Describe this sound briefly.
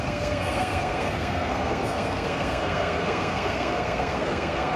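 JR Freight container train of flat wagons passing through close by: a loud, steady rumble and rattle of wheels on the rails.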